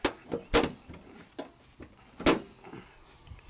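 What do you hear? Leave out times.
A truck's hood being unlatched and swung open: a run of sharp metal clacks and bangs.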